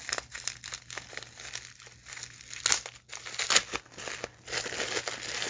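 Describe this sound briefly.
Plastic bubble-wrap bag crinkling and rustling as it is pulled open and a small jar is slid out of it.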